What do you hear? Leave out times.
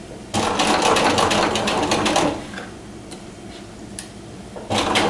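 Bernina sewing machine stitching in several short runs with pauses between them, sewing a small tack of a few stitches through a knit t-shirt neckband seam.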